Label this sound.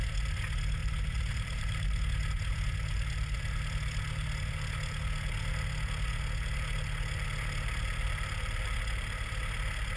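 aircraft engine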